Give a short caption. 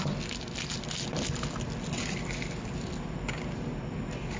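Plastic toy packaging crinkling and crackling as small hands handle and squeeze it.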